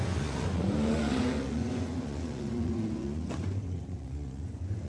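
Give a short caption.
Several demolition derby car engines running hard at once, revving up and down in repeated rising and falling sweeps.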